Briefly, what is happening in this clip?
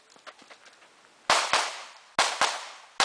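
Pistol shots fired in rapid pairs and quick strings.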